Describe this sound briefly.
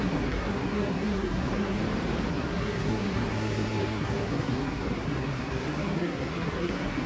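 Steady outdoor background noise, a low rumble of distant road traffic with faint low hums that come and go, and no train yet passing.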